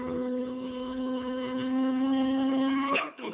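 A voice wailing in one long, steady held note, breaking a little past two and a half seconds in into rapid, choppy sobs, about four a second.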